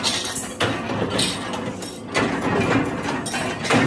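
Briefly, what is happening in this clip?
Metal-stamping workshop noise: a punch press cutting perforated steel discs, with many irregular sharp metal clanks and knocks.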